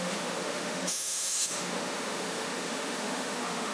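Gravity-feed airbrush giving one short hissing burst of spray, about a second in and lasting about half a second, over a steady low hum.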